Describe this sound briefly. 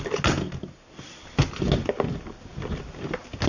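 Plastic Jurassic World dinosaur toy figures being handled and pushed against each other: an irregular run of clicks, clacks and knocks.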